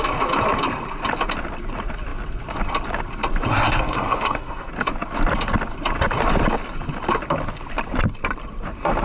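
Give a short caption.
Water slapping and splashing against the side of a small wooden outrigger boat, with irregular knocks and bumps of things moving aboard. No engine runs; the outboard has died.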